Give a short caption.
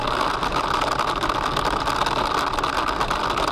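Marble- to ice-cube-sized hail and heavy rain drumming on a car's roof and windscreen, heard from inside the cabin as a dense, steady clatter of countless small impacts, over the car's road noise.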